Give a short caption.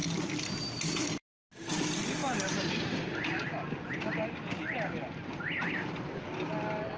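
Small petrol engine running steadily, driving a motorised pestle that grinds sardai ingredients in a large bowl.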